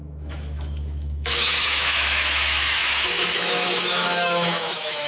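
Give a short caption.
Angle grinder with a cut-off wheel cutting through the sheet-metal bed of a squarebody Chevy pickup.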